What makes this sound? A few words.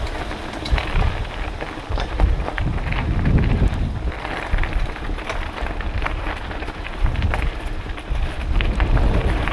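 wind noise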